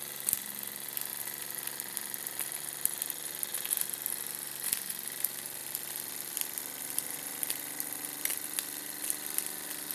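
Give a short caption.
Miniature brass single-cylinder model steam engine running steadily on steam from a small burner-heated boiler.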